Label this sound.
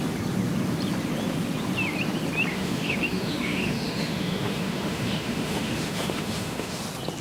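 bird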